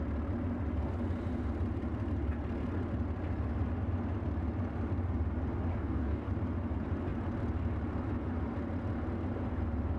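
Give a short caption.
Alco diesel locomotive of the narrow-gauge White Pass & Yukon Route running steadily close by, a loud low engine drone under the noise of the moving train.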